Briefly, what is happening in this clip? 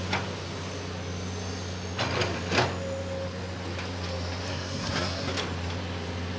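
Doosan crawler excavators' diesel engines running steadily under load, with repeated sharp metallic clanks from the buckets and arms as they dig and swing.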